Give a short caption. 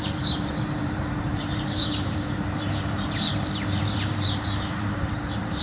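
Birds nesting in a CCTV camera housing chirping.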